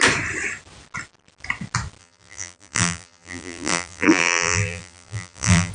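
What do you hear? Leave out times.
K'nex plastic rods and connectors clicking as they are snapped together.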